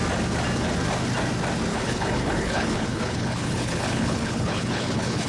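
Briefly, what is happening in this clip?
A freight train passing at close range.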